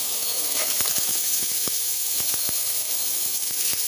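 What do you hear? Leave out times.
Bissell PowerForce upright vacuum cleaner running over carpet, sucking up a spilled mix of small bits that click and rattle up through the nozzle into its clear bin.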